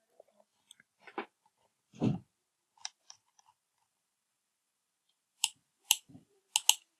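A few quiet computer-mouse clicks, most of them in the last two seconds, among soft mouth noises close to the microphone.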